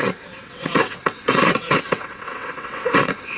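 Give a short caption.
Roberts RFM3 transistor radio's loudspeaker crackling and scratching in irregular bursts as its quite noisy volume control is turned, the sign of a dirty volume potentiometer.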